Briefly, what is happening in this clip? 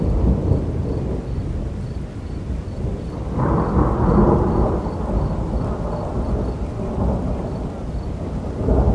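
Thunder rolling and rumbling in several long swells over steady rain.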